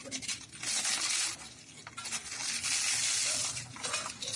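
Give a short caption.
Crisp deep-fried papdi puris being crushed and broken by hand over a steel plate.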